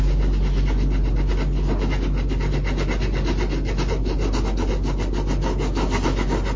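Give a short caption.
Felt-tip marker rubbing on paper in rapid back-and-forth colouring strokes, over a steady low hum.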